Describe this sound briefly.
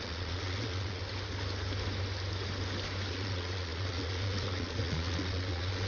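A river flowing swiftly over rocks: a steady rushing.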